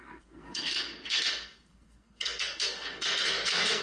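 A series of short scrapes and rustles from a bolt and nut being handled and fitted through the top mount of a coil-over shock: two near the middle, then a quick run of several more near the end.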